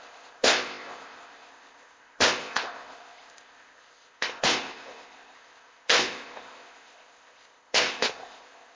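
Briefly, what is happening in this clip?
A fireworks battery (cake) firing aerial shots in sequence. Each shot is a sharp bang, sometimes two close together.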